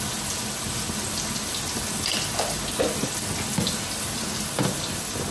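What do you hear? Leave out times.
Fried rice sizzling steadily in a pan, with a spatula knocking and scraping against the pan every so often.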